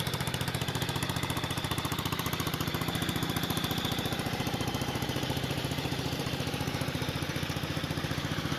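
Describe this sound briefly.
1965 Ford T-1000 garden tractor engine running steadily at a high idle, held fast because with no battery it has to keep up the charge.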